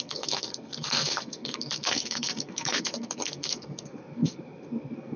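Hockey card pack's wrapper crinkling as gloved hands tear it open and handle the cards, a dense run of crackles for about four seconds, then a few scattered clicks.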